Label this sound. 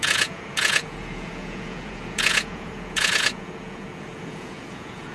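camera shutter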